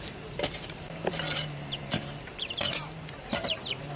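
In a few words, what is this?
hoe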